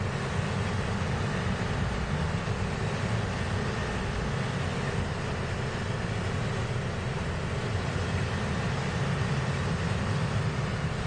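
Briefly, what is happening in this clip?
Steady road and traffic noise of a ride through city streets, a continuous low rumble of engines and tyres with hiss on top.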